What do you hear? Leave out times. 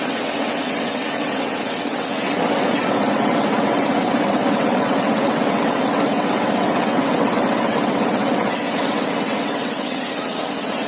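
A stationary engine drives a 60-inch circular sawmill blade, running steadily as thin boards are ripped from timber.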